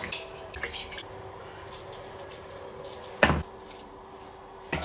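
Scattered light clinks and taps of kitchenware being handled while a fish head is seasoned in a plastic bowl, with one sharper knock about three and a half seconds in.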